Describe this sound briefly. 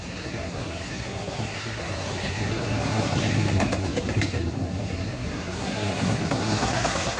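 Double-stack intermodal container cars rolling past on the rails, the wheels clattering with a loud rumble.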